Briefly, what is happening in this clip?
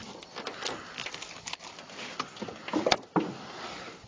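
Water splashing and sloshing in irregular swells, mixed with scattered knocks and clatter of handling in a small boat.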